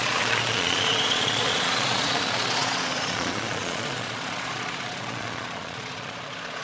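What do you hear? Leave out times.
Antonov An-2's nine-cylinder radial engine and propeller running at high power for take-off.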